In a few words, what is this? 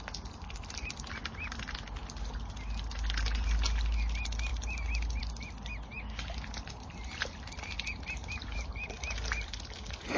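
swan cygnet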